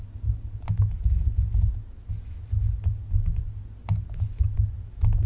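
Computer mouse button clicking a handful of times, sharp and irregularly spaced, as a shape's corner handle is clicked, held and dragged, over a low background hum.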